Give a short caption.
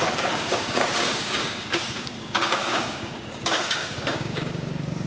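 Rustling and crunching on dry leaves and gravel in several bursts.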